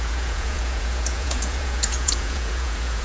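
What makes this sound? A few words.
clicks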